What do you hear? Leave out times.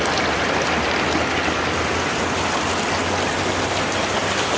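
Steady rushing of a shallow creek flowing over rocks.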